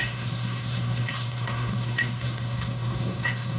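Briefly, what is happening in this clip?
Sliced onions and fried hilsa innards sizzling in hot fish oil in a cast iron skillet, with occasional clicks and scrapes of a metal spoon stirring against the pan.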